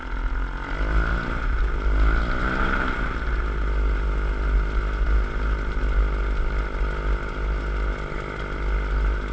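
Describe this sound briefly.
Paratrike engine and propeller running steadily over a heavy low rumble of wind on the microphone.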